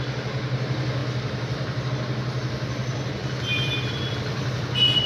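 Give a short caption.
Steady low mechanical hum.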